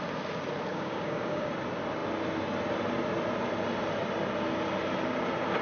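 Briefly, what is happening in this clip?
JCB crawler excavator's diesel engine running under load with the whine of its hydraulics as the boom and bucket dig and dump soil, the note shifting a few times.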